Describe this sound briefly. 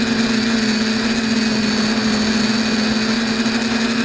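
TBS Discovery clone quadcopter's brushless motors and propellers whining steadily in flight, the pitch wavering slightly now and then as the throttle shifts, picked up by a keychain camera on the frame.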